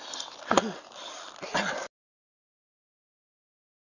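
Body-camera audio of a scuffle on the ground: rustling and a few sharp clicks with two short grunts. About two seconds in, the sound cuts off abruptly to total silence.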